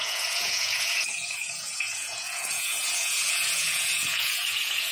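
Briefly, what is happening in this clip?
Katla fish steaks, marinated in salt and turmeric, sizzling steadily as they fry in hot oil in a pan, with two short knocks of metal tongs against the pan.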